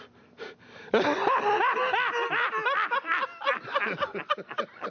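A person laughing, a run of quick, high-pitched giggles that starts about a second in and trails off into separate short bursts.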